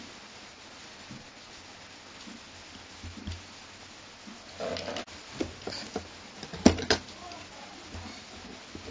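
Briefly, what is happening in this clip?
Small parts being handled on a workbench.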